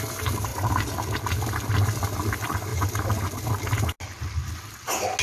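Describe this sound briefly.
A pot of rice boiling hard, with dense bubbling over a low rumble.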